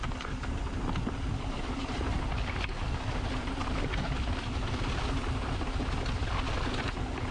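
Yeti SB150 mountain bike riding fast down a dirt trail: a steady rumble of wind and tyres on the camera's microphone, with many small knocks and rattles from the bike over the ground, and a faint high whine joining about two seconds in.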